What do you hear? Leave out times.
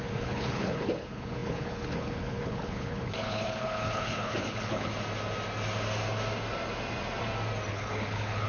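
Giant BelAZ diesel-electric mining haul truck running and moving: a low engine hum under a steady high whine from its electric drive.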